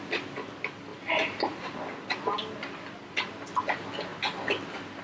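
Close-up mouth sounds of a man chewing a mouthful of black rice and coconut curry with his mouth closed: irregular soft wet clicks and smacks, a few a second.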